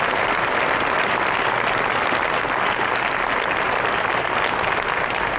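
An audience applauding, many hands clapping in a steady dense patter that eases slightly near the end.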